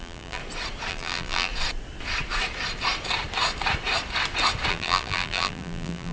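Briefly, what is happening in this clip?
Hand tools cutting a tree.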